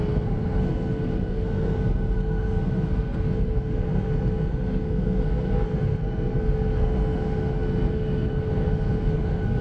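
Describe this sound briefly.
Aeroplane engines at takeoff power heard from inside the cabin.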